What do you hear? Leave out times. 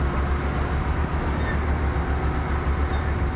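Heavy truck's diesel engine running with a steady deep rumble as the loaded bitrem moves slowly over a dirt road.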